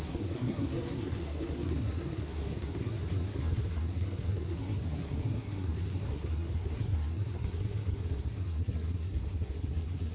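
Ordinary passenger train's carriage running steadily along the track, a continuous low rumble heard at an open window.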